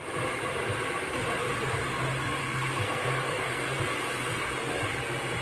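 A steady rushing noise with a low hum beneath it, starting abruptly a moment in.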